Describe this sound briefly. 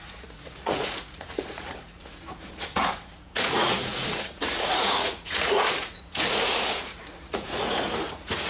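Hands rustling a fabric travel bag and moving cardboard boxes across a table: a series of rustles and scrapes.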